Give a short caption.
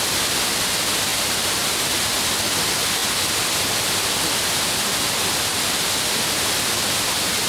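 Steady hiss of an FM radio receiver tuned to 56.4 MHz: the distant Vietnamese station arriving by F2-layer skip has faded down into the noise, so little or nothing of its programme comes through.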